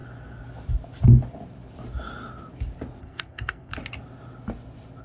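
Black screw cap being twisted off a glass aftershave bottle: a string of small sharp clicks and scrapes from the cap and glass, with one low thump about a second in, the loudest sound.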